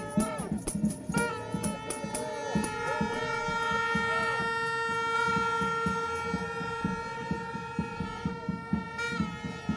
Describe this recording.
Tens of thousands of demonstrators gathered for a final protest, 3 days before the election, in front of the official residence of the corrupt Israeli Prime Minister, Netanyahu. A demonstration that marks 9 consecutive months of popular protest across the country that led to the overthrow of the government. The demonstrators are demanding a change of government, the preservation of democracy and the prosecution of Netanyahu for bribery, fraud and breach of trust.